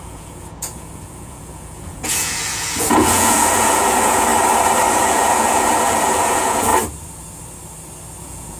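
Stainless-steel toilet on a Metro-North Comet II rail coach flushing. After a small click, a soft hiss starts about two seconds in, then a loud rushing flush sets in sharply about three seconds in, runs steadily for about four seconds and cuts off suddenly.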